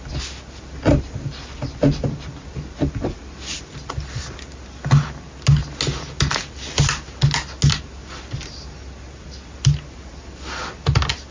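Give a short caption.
Keys of a Casio scientific calculator being pressed in irregular runs of small clicks, mixed with a pen tapping and scratching on paper.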